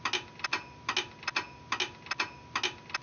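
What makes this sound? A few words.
ticking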